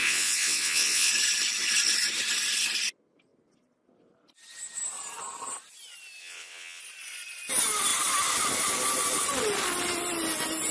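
Abrasive grinding on a forged steel sword blade in short cut-together clips. First a surface grinder's wheel runs over the blade and stops abruptly, leaving a brief near silence. Then an angle grinder with a flap disc grinds the blade, and its pitch drops near the end as it bears down.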